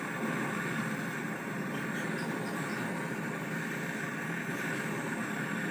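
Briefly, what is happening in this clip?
Portable butane canister torch burning with a steady rushing hiss, its flame heating the joint of a refrigerator's copper filter drier that is being replaced.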